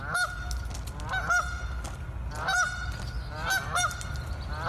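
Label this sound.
Canada goose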